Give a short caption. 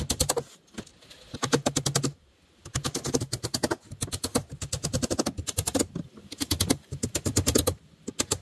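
Claw hammers driving nails into a plywood subfloor over wooden joists.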